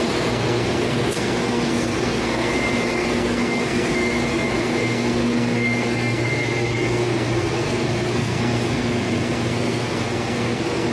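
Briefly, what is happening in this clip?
Metro train of the 81-725/726/727 'Baltiets' type pulling into the station and running along the platform, a loud steady rumble with a low hum.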